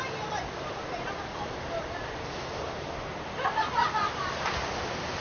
Ponso no Tao, Taiwan - On the coast
On the coast, Traffic Sound, Sound of the waves
Zoom H2n MS +XY
Taitung County, Taiwan, 28 October 2014